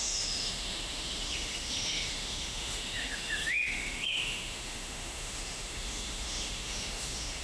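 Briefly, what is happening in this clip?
Birds singing over a steady hiss of outdoor background noise: short repeated chirps and trills, with a few upward-sliding calls.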